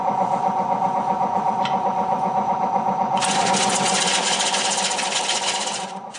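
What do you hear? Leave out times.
Wood lathe running at about 475 RPM with a steady motor hum.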